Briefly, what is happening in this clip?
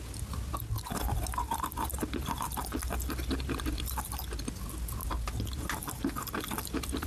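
Close-miked biting and chewing of chalk: a dense, continuous run of crisp crunching crackles mixed with wet mouth sounds as the chalk turns to paste.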